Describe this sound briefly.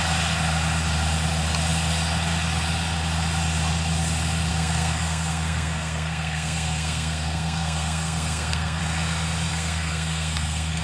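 Case IH Magnum 335 tractor engine running steadily under load while pulling a Vaderstad Spirit seed drill, a low even engine note growing gradually quieter.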